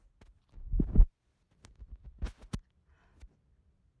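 A muffled low thump about a second in, followed by a few sharp clicks and knocks.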